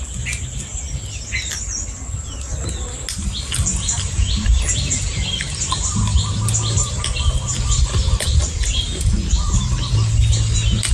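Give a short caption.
Birds chirping in short, scattered calls over a low rumble, with a few sharp clicks.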